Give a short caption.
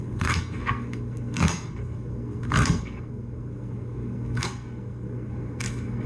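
A kitchen knife chops a white onion into chunks on a plastic cutting board: irregular sharp knocks as the blade strikes the board.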